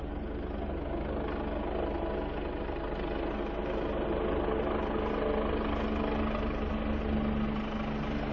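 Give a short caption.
Helicopter engine and rotors running with a steady hum, growing gradually louder as it comes in to land.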